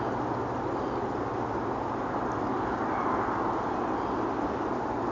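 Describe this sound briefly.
Steady outdoor ambience: an even rushing noise with a faint low hum beneath it, and a few faint, brief waterbird calls.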